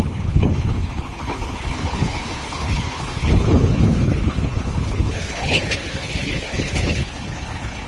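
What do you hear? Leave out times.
Tractor engine running with a steady drone while the hydraulic tipping trolley rises.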